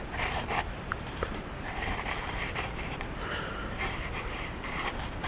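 Pencil lead scratching on paper in short, irregular strokes, over a steady faint background hiss.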